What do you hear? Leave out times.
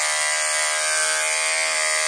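A few faint clicks.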